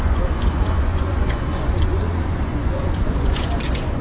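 Handling noise: soft clicks and rustles of kuboos flatbread being wrapped around a meat skewer and worked along it, with a cluster of clicks about three and a half seconds in, over a steady low rumble.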